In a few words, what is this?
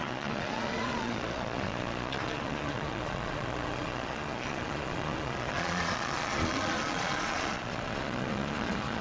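truck engine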